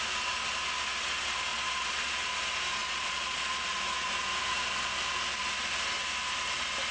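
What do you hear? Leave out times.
Sawmill band saw running and cutting lengthwise through a large, heavy ulin (Borneo ironwood) log, a steady whine over the mill's machine noise.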